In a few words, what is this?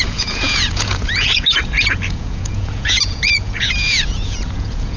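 waterfowl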